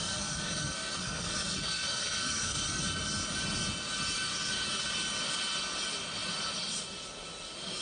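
A twin-engine jet airliner's turbofan engines run loudly at taxi power as the plane turns on the runway: a steady rumble with a high, even whine over it.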